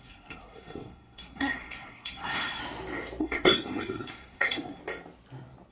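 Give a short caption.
Chopsticks and spoons clinking and scraping against ceramic bowls and plates during a meal.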